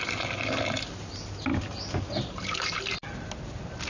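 Thick blended red chili sauce sloshing and dripping as a blender jar is tipped to pour it out, with a dull knock at about one and a half seconds in.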